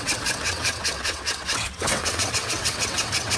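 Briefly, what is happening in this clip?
Antique Ajax Iron Works sideshaft hit-and-miss gas engine running: a fast steady clicking from its moving parts.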